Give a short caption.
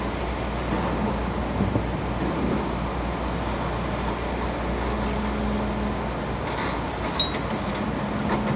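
Tracked hydraulic excavator's diesel engine running steadily over the rush of river water, with a low hum that comes and goes as the machine works.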